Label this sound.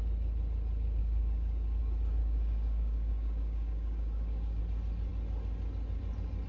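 boat engine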